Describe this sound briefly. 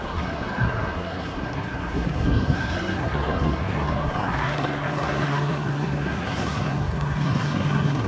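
Helicopter circling overhead.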